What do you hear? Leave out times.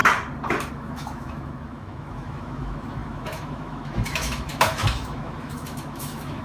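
Intermittent clicks, clinks and knocks of hand tools and metal mounting hardware being handled during ceiling-fan installation.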